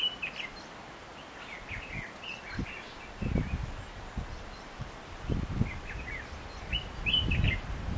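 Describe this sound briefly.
Wild birds chirping in short clusters of high calls, several times with pauses between, over a few low thuds.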